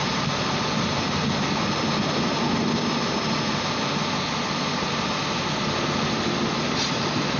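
Steady background hum and hiss, with a brief sharp hiss about six and a half seconds in.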